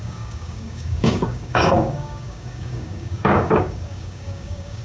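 Kitchen utensils and containers clinking: two pairs of sharp knocks with a short ring, the first pair about a second in and the second near three and a half seconds in.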